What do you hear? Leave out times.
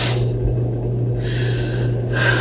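A woman crying without words.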